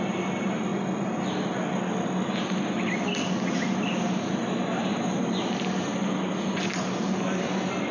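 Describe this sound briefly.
Steady outdoor ambience: an even hiss with a constant high-pitched drone, broken by scattered brief chirps and ticks.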